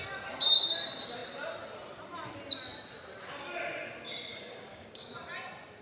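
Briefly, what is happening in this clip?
Basketball being dribbled and bounced on a hardwood gym floor during play, with players and spectators calling out, all echoing in the large hall.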